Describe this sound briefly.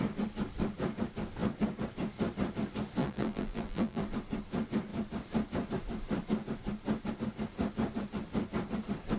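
Southern Railway S15 class steam locomotive No. 506 working hard up a steep gradient, its exhaust beating in a steady, even rhythm with the hiss of steam.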